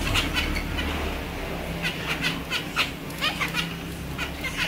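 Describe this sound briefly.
A cage of zebra finches calling.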